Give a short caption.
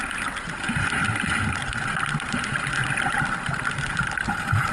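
Muffled underwater water noise heard through a submerged camera housing.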